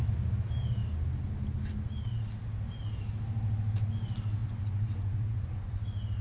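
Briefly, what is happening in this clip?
A steady low engine-like hum.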